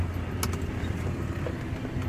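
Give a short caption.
Tractor engine running steadily under load, heard from inside the cab as a continuous low drone.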